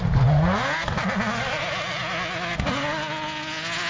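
Off-road rally prototype buggy's engine under hard driving: the revs drop, then climb steeply as it accelerates, waver up and down, break off briefly near three seconds in, and hold high to the end.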